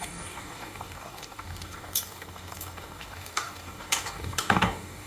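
Quinces simmering in sour cherry syrup over low heat, the syrup bubbling with a steady fine crackle. A few sharper clicks and pops stand out, the loudest about four and a half seconds in.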